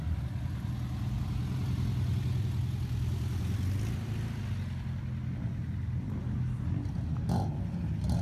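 Classic VW Beetle's air-cooled flat-four engine running with a low, steady hum as the car rolls slowly past and moves off.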